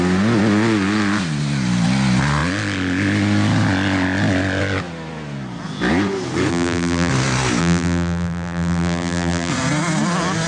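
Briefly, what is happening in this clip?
Motocross bike engines revving hard as the bikes ride the dirt track, the engine note repeatedly climbing and dropping as they accelerate, shift gears and back off into corners.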